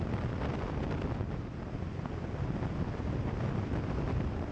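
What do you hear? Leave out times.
Wind buffeting the microphone of a camera on a moving motorcycle: a steady rushing noise at road speed.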